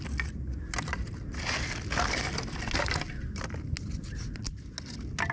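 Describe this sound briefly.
Dry wood cracking and snapping in many sharp, irregular cracks as a small fire of dry sticks over coconut husk tinder is built up and catches.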